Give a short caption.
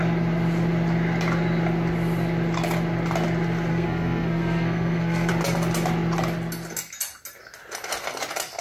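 A dog crunching dry kibble from a stainless steel bowl: irregular crisp clicks and crunches.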